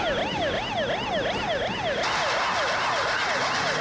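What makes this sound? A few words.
siren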